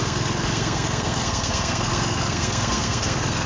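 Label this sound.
diesel engine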